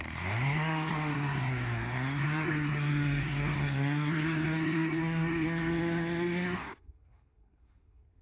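A chainsaw revs up to speed and cuts into a log. Its pitch sags under the load at about two seconds, climbs back and holds steady, then the sound stops abruptly near the end.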